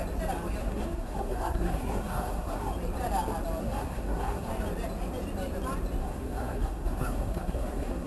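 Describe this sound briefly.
Steady low drone and hum inside the cab of a JR West 103 series electric train standing at a station, with people's voices talking over it.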